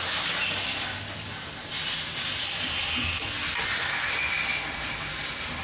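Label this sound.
gear puller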